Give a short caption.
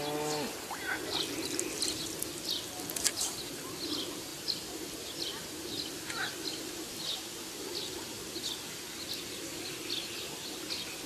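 A steady run of short, high chirps repeating throughout, with three short, low, pitched animal calls that rise and fall.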